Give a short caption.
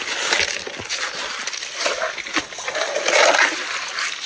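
Water sloshing and splashing as a blue sluice carpet is dipped, rolled and shaken in a gold pan of muddy water, washing the gold-bearing concentrate off the carpet. The sound is uneven.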